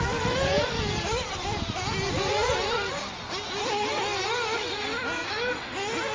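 Several 1/8-scale nitro buggies' small two-stroke glow engines buzzing, their pitch rising and falling as the throttle is worked around the track. A low rumble underneath drops away about three seconds in.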